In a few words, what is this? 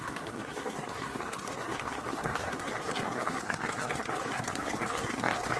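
boiling liquid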